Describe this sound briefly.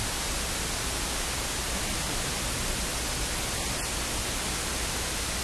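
Steady static hiss with no speech audible.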